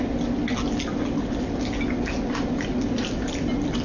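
Two people eating noodles with their fingers: scattered small wet clicks and smacks of chewing and lips, over a steady low hum.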